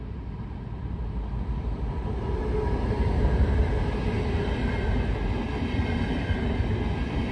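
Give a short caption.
A MÁV Stadler KISS double-deck electric multiple unit approaching and running through the station without stopping.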